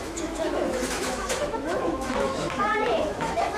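Many children's voices chattering over one another, with one higher child's voice standing out about two and a half seconds in.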